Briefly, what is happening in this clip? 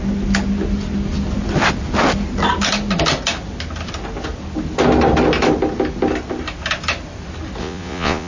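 Sansui 800 solid-state receiver being tuned by hand.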